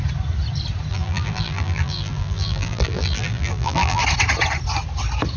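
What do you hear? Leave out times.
Green bamboo poles being handled and set against earth walls: scattered light knocks and taps.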